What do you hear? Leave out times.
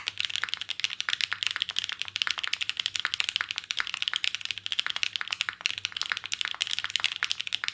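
Aksara CE mechanical keyboard with lubed Novelkeys Cream linear switches on a polypropylene plate and GMK keycaps, being typed on quickly: a dense patter of key clacks.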